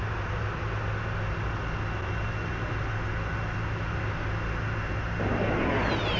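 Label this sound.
aircraft, explosion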